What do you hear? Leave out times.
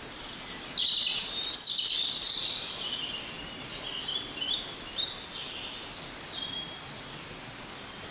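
Great tit nestlings begging in the nest box.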